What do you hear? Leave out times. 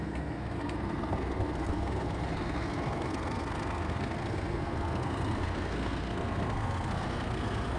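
Two Class 37 diesel locomotives with English Electric V12 engines pulling a passenger train away from the platform, their engines running steadily under power as they pass.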